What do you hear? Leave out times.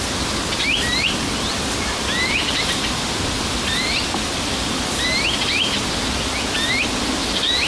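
Birds chirping in the evening.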